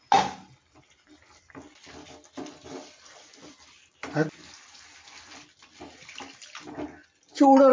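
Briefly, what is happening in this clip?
Chicken frying in oil in a nonstick pan.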